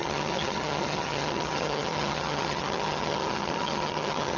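Steady rushing noise inside a city bus as it drives through floodwater on the freeway, the engine and wheel spray running together with a faint steady hum.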